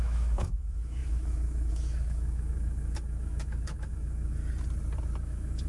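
A car door shuts with a thump about half a second in. Then comes a steady low rumble from inside the cabin of a Toyota Fortuner with its engine idling, with a few light clicks as he settles in the driver's seat.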